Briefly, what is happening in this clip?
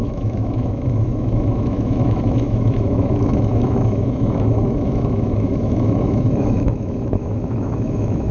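Steady rumble of wind on a handlebar-mounted action camera, mixed with bicycle tyres rolling on asphalt while riding.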